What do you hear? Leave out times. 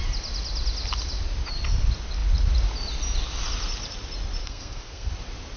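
Outdoor ambience: small birds chirping and trilling in quick, high, repeated notes over a faint, uneven low rumble.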